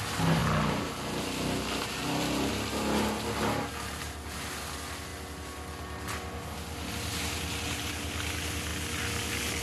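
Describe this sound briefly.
Cat compact track loader running a mulcher head while clearing brush and stumps: a steady diesel engine drone.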